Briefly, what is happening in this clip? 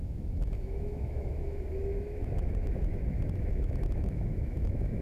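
Wind rushing over a helmet-mounted camera's microphone while cycling, a steady low rumble, mixed with the noise of car traffic close ahead.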